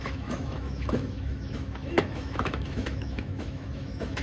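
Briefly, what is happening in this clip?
Scattered light taps and clicks of a smartphone and its white paperboard retail box being handled, the box lid lifted off, over a faint steady hum.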